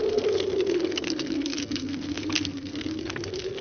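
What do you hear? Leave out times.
Intro soundtrack.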